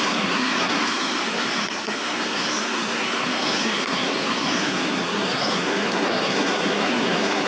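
Juvenile crested goshawk giving a run of thin, high begging calls, about one every two-thirds of a second from a couple of seconds in, soliciting food from its sibling. Behind them is a steady background hiss, with a couple of sharp ticks about two seconds in and one about halfway.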